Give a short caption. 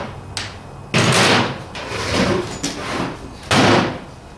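A wooden 2x6 board being handled and shifted on a work surface with tools on it: about six sharp knocks and scrapes.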